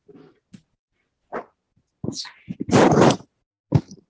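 Choppy, broken-up audio of a video call on a failing connection: short scraps of a remote speaker's voice and codec noise that cut in and out abruptly, with the loudest burst about three seconds in.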